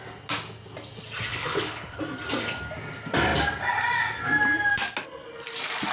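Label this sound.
frying onions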